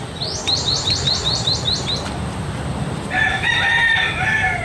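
A rooster crows once, starting about three seconds in and lasting about two seconds, trailing down at the end. Before it, a small bird gives a quick run of about eight rising chirps.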